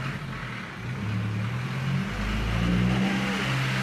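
A motor vehicle's engine running and revving, growing louder from about two seconds in.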